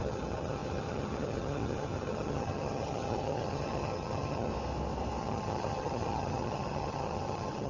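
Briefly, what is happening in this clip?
Refrigeration condensing unit running steadily: the condenser fan's rush of air and the compressor's hum, loud and unchanging.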